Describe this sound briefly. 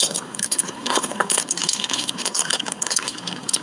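Irregular light clicks, taps and rattles as the chassis of a Triang Class 37 OO-scale model locomotive is handled and fitted into its body shell.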